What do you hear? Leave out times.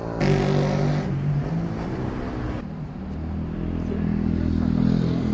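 A motor vehicle's engine running and accelerating.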